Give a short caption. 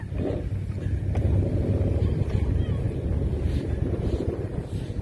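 Ford F-150's 5.0 V8 idling at the drag strip starting line.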